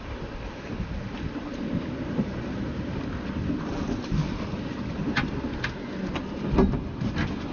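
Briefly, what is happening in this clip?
Wind buffeting the microphone and sea water washing against a small fishing boat's hull, a steady rushing noise.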